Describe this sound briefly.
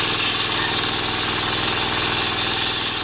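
Homemade engine-driven table circular saw running and cutting lengthwise through a coconut log. The noise dips briefly several times.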